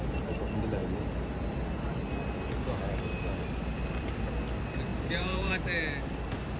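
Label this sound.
traffic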